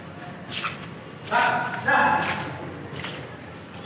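A person's voice in two short bursts of talk about halfway through, over shuffling footsteps on a stone floor.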